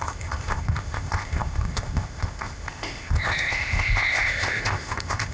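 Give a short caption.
Shod hooves of a Tennessee Walking Horse gelding striking gravel as he walks under a rider: a quick, even run of hoofbeats.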